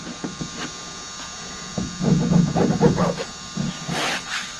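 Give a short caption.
A steady electrical hum, with scattered soft rustles and taps as glued fabric is pressed down by hand with a pencil.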